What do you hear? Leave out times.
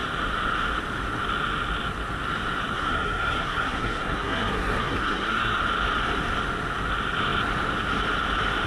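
Steady hiss of sliding downhill over a groomed snow track, with wind rushing past the microphone.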